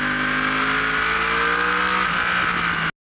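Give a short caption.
2016 Yamaha YZF-R1's crossplane inline-four engine running hard under acceleration, its note climbing steadily.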